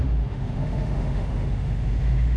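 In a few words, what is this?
truck engine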